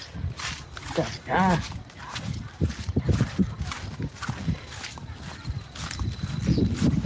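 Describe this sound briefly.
Footsteps and knocks from a handheld phone while walking, irregular and fairly soft.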